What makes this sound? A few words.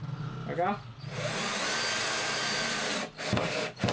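cordless drill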